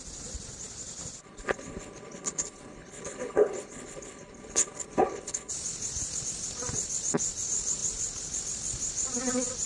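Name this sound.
insects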